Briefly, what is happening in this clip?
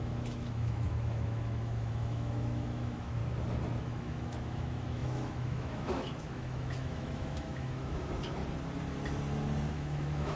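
In-cabin engine note of a BMW Compact race car driven slowly at about 30 mph.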